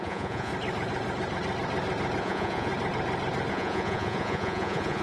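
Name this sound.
diesel engine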